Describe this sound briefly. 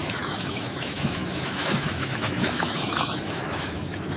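A wet, gritty sand block crumbling under the fingers in a basin of muddy water, with grains and small lumps splashing and trickling back into the water.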